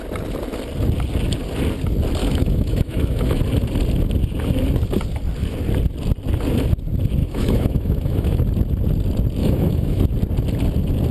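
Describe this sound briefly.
Wind rushing over an action camera's microphone on a fast mountain-bike descent, mixed with the bike's tyres on loose gravel and rattling over bumps, with occasional sharper knocks.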